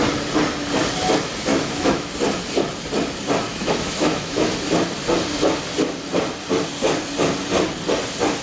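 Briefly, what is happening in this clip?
Steam train getting under way.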